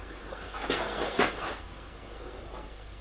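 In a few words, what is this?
flux applicator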